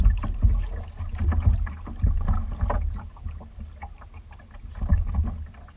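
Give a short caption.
Water slapping and splashing at a kayak's hull as it is paddled across choppy water.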